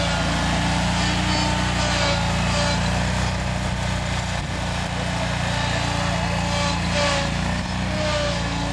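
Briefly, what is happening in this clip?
Lawnmower engine running steadily, with people's voices chattering over it.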